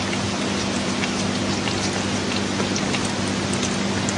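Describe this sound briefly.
Cat chewing cabbage from a saucer: soft, irregular wet clicks and smacks of its mouth, over a steady low hum.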